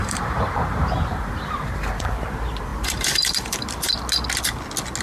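Early-1900s clockwork trapeze toy running: its spring motor and wire frame give off irregular metallic clicks and rattles as the figures swing. The clicks are sparse at first and come thick and fast from about halfway.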